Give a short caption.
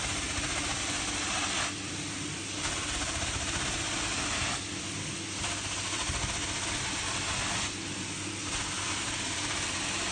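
Carpet extraction machine's vacuum hissing through a stainless-steel floor wand as it is drawn across wet carpet.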